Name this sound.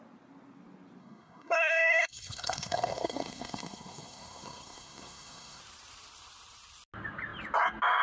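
cat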